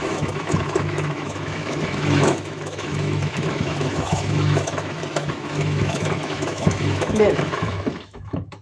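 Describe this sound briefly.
Electric stick (immersion) blender running steadily in a plastic bucket of raw soap batter made from lard, sunflower oil and lye, mixing in the freshly added dishwashing liquid.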